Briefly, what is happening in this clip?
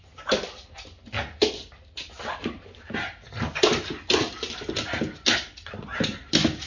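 Boston terrier playing rough with a feather duster.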